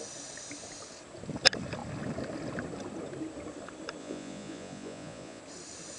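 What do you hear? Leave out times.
Scuba diver breathing through a regulator underwater.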